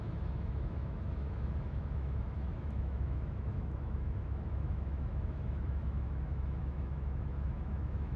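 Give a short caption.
Steady low rumble of road noise inside a car cruising at highway speed.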